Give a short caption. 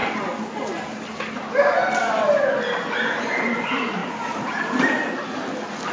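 Indistinct voices of people talking, with a dog barking among them.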